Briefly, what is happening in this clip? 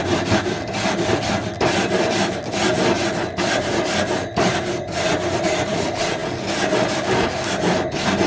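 A barbecue grill grate being scrubbed clean.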